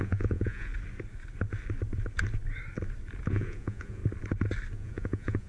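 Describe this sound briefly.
Wind buffeting an action camera's microphone in a steady, irregular low rumble, with skis scraping and sliding over snow.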